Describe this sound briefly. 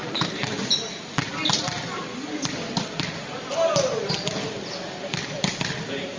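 Volleyball players' voices talking and calling in an echoing sports hall, with a volleyball bouncing and knocking on the court floor in irregular thuds.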